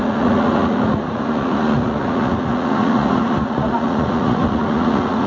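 Heavy workshop machinery for railway wheelsets running steadily: a constant hum with an even whirring noise over it.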